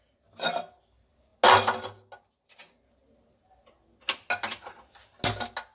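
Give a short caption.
Kitchen clatter of a metal wok being set down on a gas stove's grate and a tray of plastic bowls being moved. There is a string of separate clacks and knocks.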